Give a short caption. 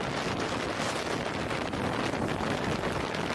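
Wind rushing over the microphone of a camera mounted on a motorbike at road speed, a steady roar with the bike's engine and tyre noise blended underneath.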